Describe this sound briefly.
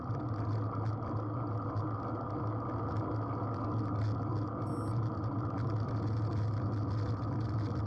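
Motor engine running steadily at an even speed close to the microphone, with a rushing noise over it throughout.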